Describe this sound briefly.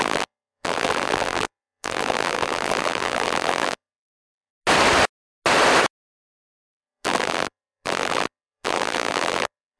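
About a dozen bursts of loud, steady hissing noise that cut in and out abruptly, with dead silence between them.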